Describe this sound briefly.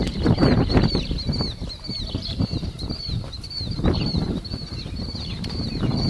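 Small birds chirping steadily in a quick repeating pattern, high-pitched, over a low rumbling noise that swells and fades.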